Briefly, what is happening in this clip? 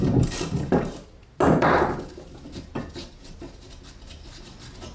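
Rusty steel parts of an old reel lawn mower being handled and taken apart on a wooden workbench: irregular metal clanks and knocks against the wood, with some scraping.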